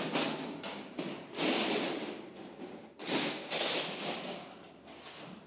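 Cut 16-gauge steel sheet pieces scraping and clanking against the slatted bed of a CNC plasma cutting table as they are slid and lifted off, in three or four separate bursts, the last about three and a half seconds in.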